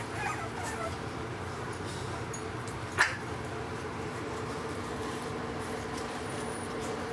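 Five-week-old Boston Terrier puppies whimpering briefly at the start, then one short sharp yip about two and a half seconds in, the loudest sound here, over a steady low hum.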